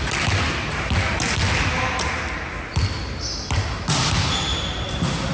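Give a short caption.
Volleyball being hit and bouncing on a sports-court floor: an irregular series of sharp slaps and thuds, about ten in all, with a few brief high squeaks.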